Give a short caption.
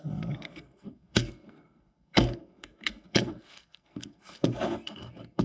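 USB-A cable plug being pushed into and pulled out of the USB port of a wall outlet, giving irregular sharp plastic-and-metal clicks and knocks with handling in between. The plug is testing the port's grip after its spring retaining tabs were bent up.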